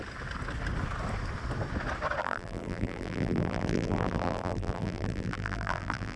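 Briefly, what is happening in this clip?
Wind buffeting the microphone on a mountain-bike ride, with frequent knocks and rattles throughout.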